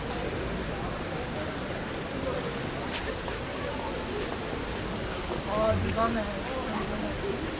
steps on the pavement, a losse metall plate and the church evening bells in the distance
soundmap d - social ambiences and topographic field recordings